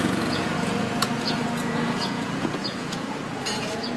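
Light clicks and taps of a hand-held metal citrus squeezer and plastic cups as limes are pressed, over a steady low background hum, with short high chirps recurring every half second or so.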